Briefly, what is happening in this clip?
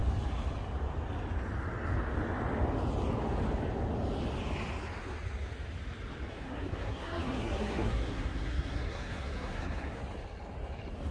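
Road traffic: cars driving past one after another, each one's tyre and engine noise swelling and fading, over a steady low rumble.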